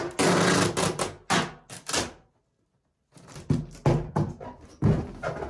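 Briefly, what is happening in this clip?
Cardboard moving box being folded shut and sealed with packing tape.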